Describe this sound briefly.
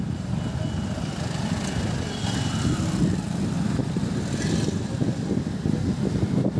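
Motorcycle engine running steadily while riding along a busy street, heard from on board the bike, with surrounding street traffic.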